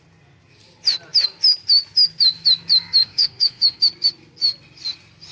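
Rose-ringed parakeet giving a rapid run of short, high, downward-sliding calls, about four a second. The calls start about half a second in and pause briefly near the end.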